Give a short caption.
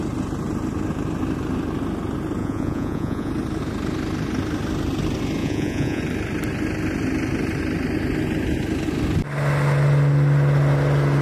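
An engine running steadily.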